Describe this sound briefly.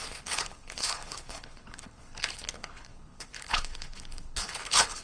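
Foil wrappers of Topps Chrome trading card packs being torn open and crinkled by hand, in irregular crackling bursts, with the cards slid out and squared into stacks.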